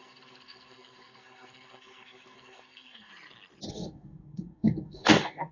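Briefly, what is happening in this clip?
NutriBullet blender with a grain-milling blade grinding baked eggshells into a fine powder.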